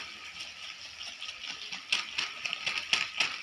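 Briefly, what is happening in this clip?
Chicken and vegetable curry sizzling in a black kadai over a gas flame.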